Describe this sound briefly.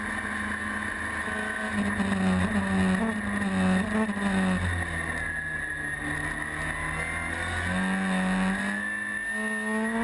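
Honda Civic TCR race car's turbocharged four-cylinder engine heard from inside the cockpit under racing load. It climbs through several quick upshifts and holds high revs.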